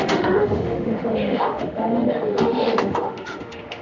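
Indistinct voices in a busy hall, mixed with the mechanical clicking and clatter of a model windmill's gears being turned.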